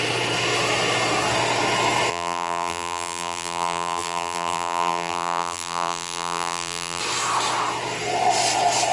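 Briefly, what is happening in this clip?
Vacuum cleaner switching on abruptly and running steadily as its nozzle sucks debris out of the cylinder bores of a Ford 4.6L DOHC V8 block.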